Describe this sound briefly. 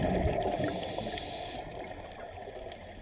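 Scuba diver breathing through a regulator underwater.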